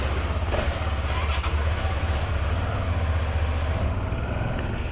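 Motorcycle engine idling steadily, just started up to check that it runs.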